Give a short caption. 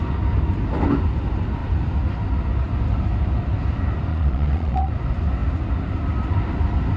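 JR West 223 series 2000 electric train running at high speed, heard from its driving cab: a steady, loud rumble of wheels on rail and rushing air, with a few sharp knocks from the running gear.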